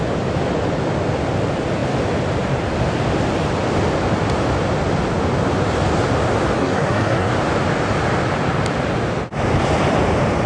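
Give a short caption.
Pacific Ocean surf breaking in successive waves: a steady wash of crashing water.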